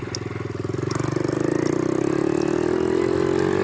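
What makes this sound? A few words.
motorcycle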